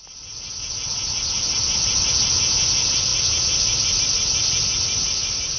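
Brown cicada (abura-zemi, Graptopsaltria nigrofuscata) singing: a loud, steady, high hissing buzz that swells up over the first second or two.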